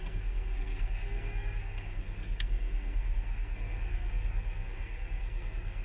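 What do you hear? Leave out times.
Fishing boat's engine running steadily at low speed, a low rumble whose pitch wavers slightly.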